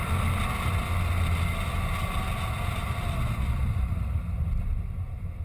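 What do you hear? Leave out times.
Porsche Boxster S flat-six engine pulling up a winding hill road under heavy tyre and wind noise. Its revs rise and fall several times as it accelerates and eases off.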